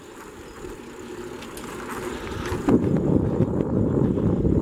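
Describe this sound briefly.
Steady low rumble of wind on the microphone and tyres rolling on an asphalt path while riding a bicycle.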